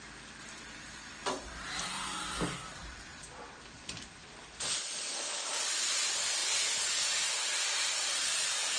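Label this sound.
CNC mill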